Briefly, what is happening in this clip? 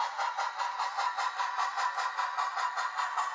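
Sound-equipped Blackstone HOn3 C-19 model steam locomotive running, its onboard speaker playing steady, rhythmic exhaust chuffing with no deep bass.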